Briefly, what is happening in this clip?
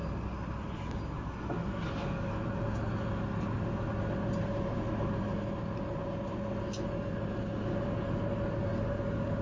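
Bus running along a road, heard from inside the cabin: a steady engine drone and road noise with a constant mid-pitched hum.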